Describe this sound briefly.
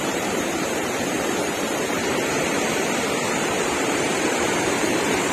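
Waterfall and the rocky river below it.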